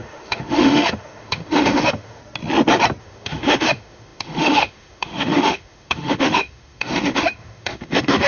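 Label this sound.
file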